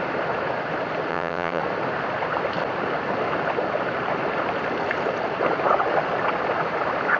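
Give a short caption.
Thermal-pool water bubbling and churning in a steady rush.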